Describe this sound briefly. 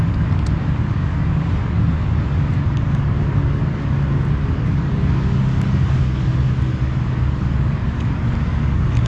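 Steady low rumble of a motor vehicle engine running, with a faint hum in it.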